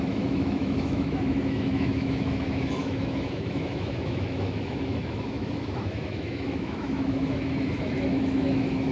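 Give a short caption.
MTR Tung Chung Line A-Train running at speed, heard from inside the car: a continuous rumble of wheels on the track with a steady hum.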